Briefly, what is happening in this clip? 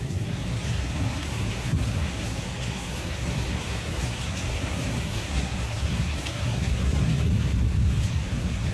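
Heavy rain falling steadily on trees and grass.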